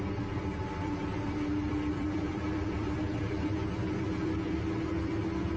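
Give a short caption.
Scania K310 bus's rear-mounted five-cylinder DC09 diesel engine running under way, heard from inside the bus.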